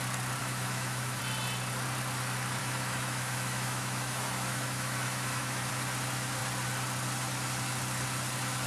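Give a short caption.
Concrete mixer truck's diesel engine running steadily to turn the drum while it discharges concrete down the chute.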